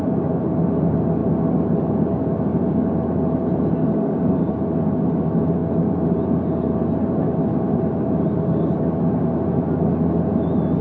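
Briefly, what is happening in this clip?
Steady cabin noise of a jet airliner on approach to landing with its landing gear extended: an even, loud drone with a few held tones running through it.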